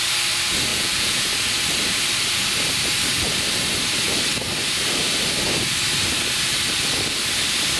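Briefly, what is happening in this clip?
Steady hiss of compressed air filling a large 20.8R38 tractor inner tube as it inflates.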